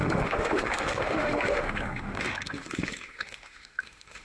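Lake water churning and gurgling right against the microphone as the camera on the landing net dips under the surface next to a netted salmon. It starts suddenly and loud, then dies away over about two and a half seconds, followed by a few small knocks and drips.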